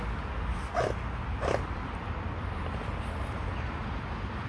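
Two short barks, about a second in and again about 0.7 s later, over a steady low rumble.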